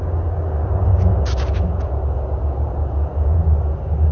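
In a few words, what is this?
model airplane motor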